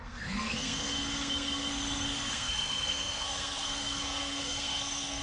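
A motor-driven machine whining up to speed over about the first second, then running steadily with a high-pitched whine over a noisy rush.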